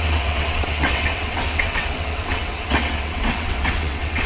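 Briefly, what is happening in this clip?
Passenger train coaches rolling past close by: the wheels click steadily over the rail joints in a clickety-clack over a low rumble.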